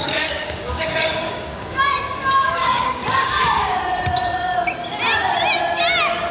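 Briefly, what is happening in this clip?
Indoor futsal being played on a hard sports-hall court, with the ball being kicked and bouncing on the floor, shoes squeaking, and children's voices calling out, all echoing in the hall.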